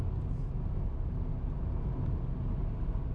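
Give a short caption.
Steady low road and engine rumble from inside a moving car.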